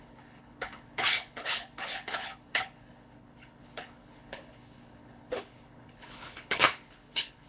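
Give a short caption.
A spoon clinking and scraping against bowls as vegetables are scooped from one container into a larger bowl and stirred.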